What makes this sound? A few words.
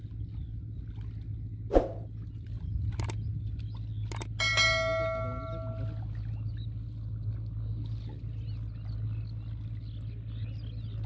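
metal ding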